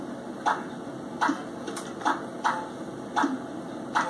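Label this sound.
ticking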